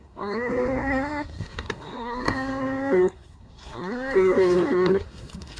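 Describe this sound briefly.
Tame red fox making its creaking call.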